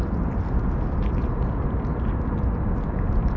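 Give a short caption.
Cats eating wet food from stainless-steel dishes: scattered small clicks of chewing and licking over a steady low background rumble.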